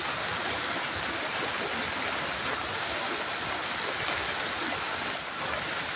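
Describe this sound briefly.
Heavy rain falling, a steady even hiss of water.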